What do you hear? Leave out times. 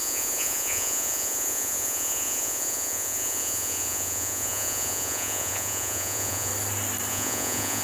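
Insects buzzing in a steady high-pitched drone.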